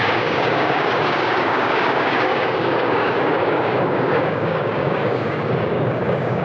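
Jet engine noise from the Red Arrows' BAE Hawk T1 jets flying the display: a loud, steady rushing sound that holds without rising or falling.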